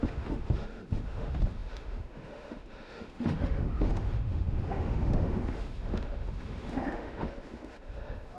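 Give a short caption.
Mountain bike ridden over a rough forest trail, heard from the handlebars: frame and drivetrain rattling over roots and stones, with rumbling wind on the microphone.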